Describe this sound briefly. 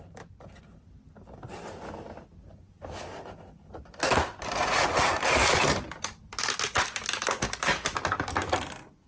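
Toy packaging being handled and opened by hand.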